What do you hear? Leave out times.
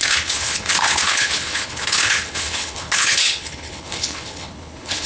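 Kitchen cooking sounds: a run of sharp clinks and knocks from utensils against dishes.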